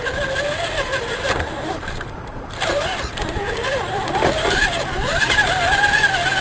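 Electric motor and gear drive of a scale RC Chevy Blazer crawler whining, the pitch wavering up and down with the throttle as it works through mud. A sharp knock about four seconds in.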